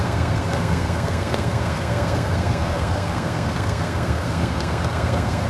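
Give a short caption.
Shrimp in butter sauce simmering in a wok over a gas burner: a steady crackling bubble and sizzle, with a low steady hum underneath.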